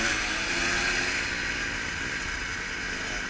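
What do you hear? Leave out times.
Off-road motorcycle engine revving up and falling back again and again as the bike accelerates and shifts gears.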